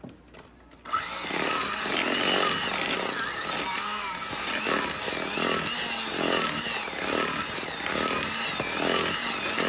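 Electric hand mixer switched on about a second in, then running steadily as its beaters work thick cake batter. Its whine wavers a little with the load.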